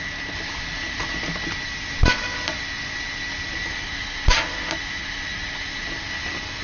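TIG welder working on stainless steel: a steady hiss with a thin high whine, broken twice by a sharp crack, each followed by a smaller click about half a second later, as short tack welds are laid with filler rod to close gaps in the joints.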